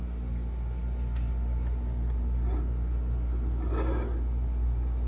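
A steady low hum, with a faint brief rustle or clatter about three and a half seconds in.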